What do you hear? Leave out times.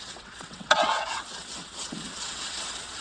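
A spoon scraping and rubbing as meat stuffing is spread onto eggplant halves on a metal tray.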